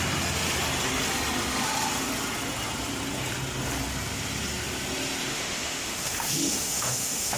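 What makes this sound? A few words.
screwdriver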